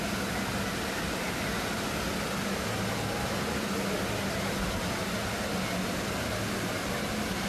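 Steady rushing noise with a low mechanical hum, and a short high chirp near the end.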